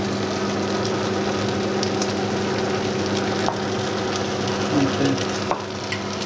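Peppers, tomatoes and chicken sizzling steadily as they fry in a pot, over a steady low hum. A few light clicks of a metal spoon against the glass jar and the pot as tomato paste is spooned in.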